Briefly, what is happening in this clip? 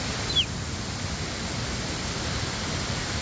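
Steady rushing of a waterfall pouring into a rock pool.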